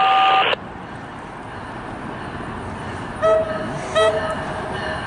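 MARC commuter train horn: one loud two-tone blast lasting about a second at the start, then two short toots about three and four seconds in, over the steady rumble of the approaching train.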